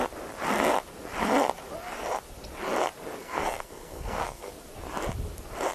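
Cornstarch chunks crunching between the teeth as they are chewed, with a dry, squeaky crunch about every three quarters of a second.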